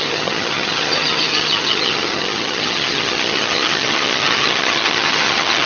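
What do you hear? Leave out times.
Honey bees buzzing around a hive and water feeder: a steady hum of many wings.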